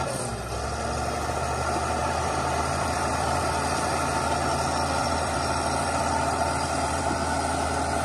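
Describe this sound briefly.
Heavy diesel earthmoving machinery engine running steadily with a constant low drone.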